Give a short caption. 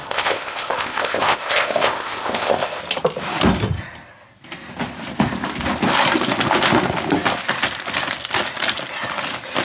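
Hurried rummaging through drawers and a bedside cabinet: wooden drawers and objects knocked and shoved about in a continual run of knocks and thuds.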